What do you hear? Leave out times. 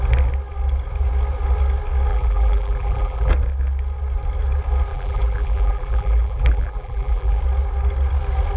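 Deep wind rumble on a handlebar-mounted action camera while a road bike is ridden, with a steady hum of several tones that slowly drift in pitch and occasional small clicks and knocks from the bike.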